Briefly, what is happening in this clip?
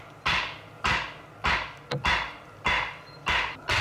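Wooden stake being driven into the ground with blows from the back of an axe.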